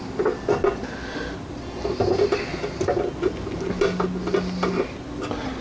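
Scattered light clicks and clinks of small screws being handled and started by hand into a metal cover. The sharpest is a pair of clicks just under a second in and another at about four seconds.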